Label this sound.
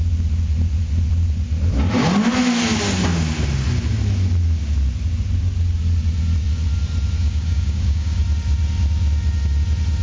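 car engine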